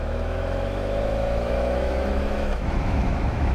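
Motorcycle engine accelerating, its pitch rising steadily, then breaking off at a gear change near three seconds in, over a rush of wind noise.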